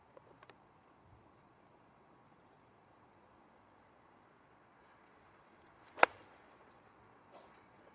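Golf iron striking the ball on a full fairway shot: a single sharp crack about six seconds in, against a quiet open-air background.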